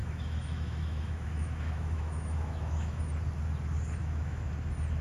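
A steady low rumble of fire apparatus diesel engines running at the fireground, heard from a distance.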